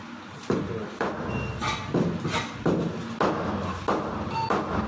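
Meat cleaver chopping a rohu fish into pieces on a wooden block: a series of sharp chops, about one every half second to a second.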